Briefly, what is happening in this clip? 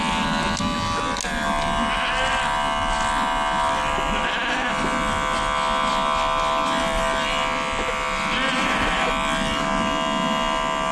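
Electric hair clippers buzzing steadily as they cut a man's hair.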